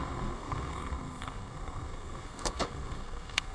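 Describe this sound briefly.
Road and engine noise inside a moving car, picked up by a dashcam: a steady low rumble.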